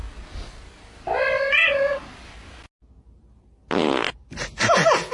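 A cat meows once. After a brief silence comes a loud, buzzing fart sound lasting about half a second, followed by a couple of short falling vocal sounds.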